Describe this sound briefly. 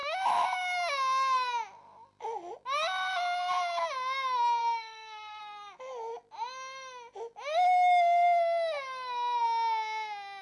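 High-pitched crying wails.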